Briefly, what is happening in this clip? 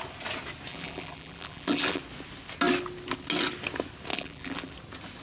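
A spatula stir-frying meat and vegetables in a metal wok: a light sizzle with several sharp knocks of the utensil against the pan, a few of them ringing briefly.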